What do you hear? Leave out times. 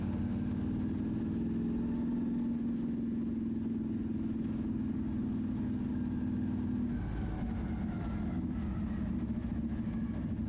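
Dirt late model race car's GM 602 crate small-block V8 running at low speed, heard from inside the cockpit.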